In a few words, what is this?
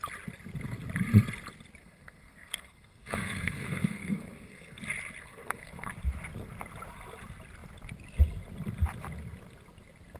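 water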